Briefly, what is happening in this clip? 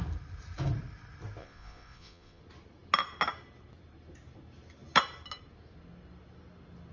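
Wooden spoon and fork knocking and scraping in a nonstick frying pan over a steady sizzle as a pancake is flipped.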